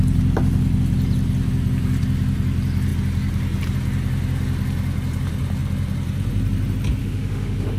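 Toyota Tundra pickup's engine idling steadily, a low even rumble.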